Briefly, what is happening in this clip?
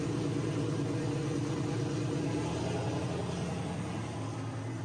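Turbocharged 5.3 L L33 LS V8 idling on its first start-up, echoing in the garage.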